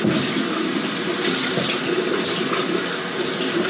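Water running from a kitchen tap into a sink while container lids are washed by hand, steady throughout, with a light knock near the end.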